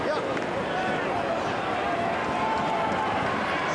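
Steady, low stadium crowd noise with faint scattered voices at an Australian rules football match, as the crowd waits on a set shot at goal.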